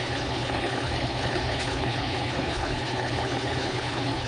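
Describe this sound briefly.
Electric box fan running steadily, a low motor hum with rushing air, with a small personal wind turbine spinning in its draft.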